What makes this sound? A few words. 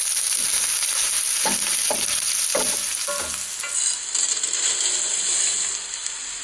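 frying food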